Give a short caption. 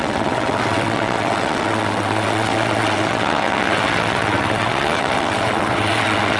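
Large twin-turbine Super Puma-type fire department helicopter hovering low, its rotor and engines making a loud, steady sound with no let-up.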